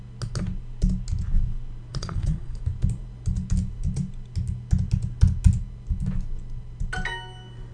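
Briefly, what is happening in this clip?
Typing on a computer keyboard.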